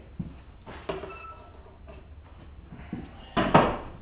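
Plastic glaze-material bucket and its lid being handled: a light knock about a second in, then two loud knocks close together near the end as they are set down.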